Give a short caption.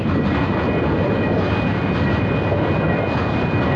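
A train running close by: a loud, steady rumble with several steady high-pitched tones over it.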